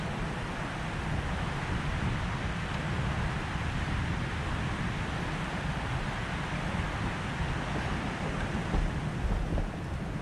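Wind buffeting the microphone: a steady rushing noise, heaviest in the low rumble.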